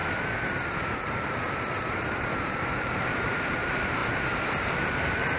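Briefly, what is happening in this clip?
Electric motor and propeller of an Avios Super Tucano 1600mm RC model plane heard from on board in flight.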